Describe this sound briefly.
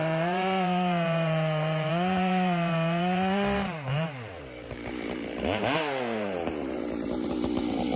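Makita 7900 two-stroke chainsaw bucking a large white oak log at full throttle.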